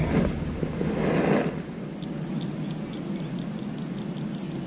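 Steady high-pitched drone of insects over the pond. A louder rush of noise dies away about two seconds in, and faint quick ticks come through in the last few seconds.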